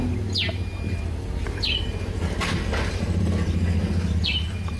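A bird calling three times, each call a short chirp falling in pitch, over a low steady rumble.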